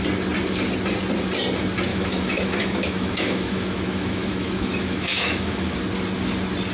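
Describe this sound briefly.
Food stir-frying and sizzling in a wok, with a metal ladle scraping and clanking against the pan at irregular intervals. A steady low hum from the kitchen equipment runs underneath.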